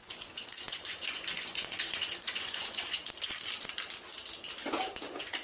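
Cumin and mustard seeds sizzling in hot fat in a small tadka pan over a gas flame. A steady hiss is peppered with sharp crackles and pops as the seeds splutter.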